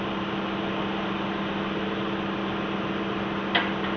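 Mobile crane's engine running with a steady hum during the girder lift, with one brief sharp sound a little before the end.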